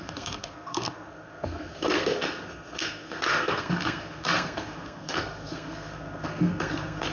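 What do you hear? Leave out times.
Irregular light clicks and taps of makeup tools and containers being handled close to the microphone.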